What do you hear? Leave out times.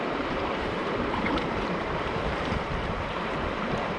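Steady rush of a shallow creek running over rocks, with wind buffeting the microphone now and then.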